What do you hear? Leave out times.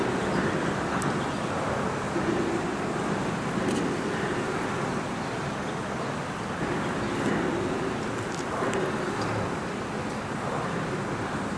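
Steady highway traffic noise from cars crossing the through-arch bridge overhead, a continuous rush of tyres and engines that swells and eases gently.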